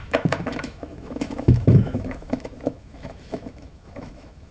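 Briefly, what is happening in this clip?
Scattered light clicks and knocks from handling a cordless impact driver and bolt hardware.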